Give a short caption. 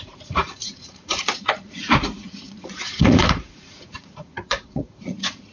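A front door being forced by intruders: irregular heavy bangs and thuds against the door, with lighter clicks and rattles of the handle and lock in between.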